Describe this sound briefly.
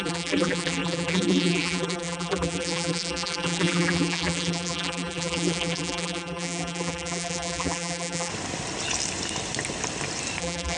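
Sweet corn pakodi fritters deep-frying in hot oil in a clay pot, with a steady sizzle and crackle that grows quieter as the fritters cook and the bubbling settles. A slotted metal spoon stirs them and knocks sharply against the pot a few times.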